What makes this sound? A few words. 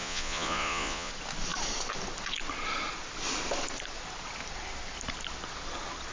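footsteps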